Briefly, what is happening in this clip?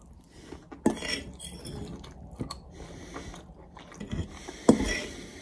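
A metal fork clinking and scraping against a bowl, with chewing in between.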